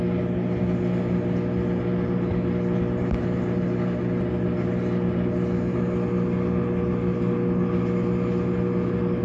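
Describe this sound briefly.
Steady machine hum made of several fixed low tones, unchanging throughout.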